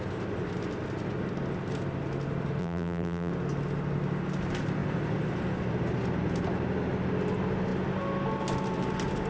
Bus to to Hakone-Yumoto.
Recording with Olympus DM-550
関東地方, 日本